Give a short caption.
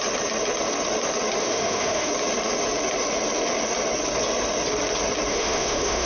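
Steam hissing steadily from the safety valve of a small gas-fired copper model boiler, which has come up to pressure and is releasing.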